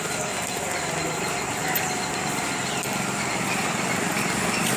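Footsteps walking on a brick-paved lane, over a steady outdoor background. Toward the end a small motorcycle engine grows louder as it approaches.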